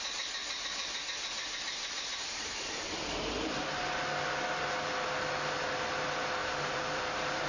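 Generac standby generator engine starting up and running; about three and a half seconds in it settles into a steady hum at running speed, with a low pulsing drone under a steady whine.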